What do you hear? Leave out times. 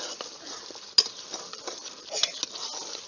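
A metal spoon stirring curry in an aluminium pressure-cooker pot, scraping and clinking sharply against the sides over a steady sizzle of frying.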